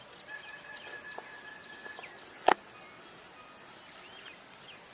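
Steady high-pitched insect drone with scattered short bird chirps and a held whistled bird note in the first couple of seconds. A sharp click about two and a half seconds in is the loudest sound, with a smaller click near the end.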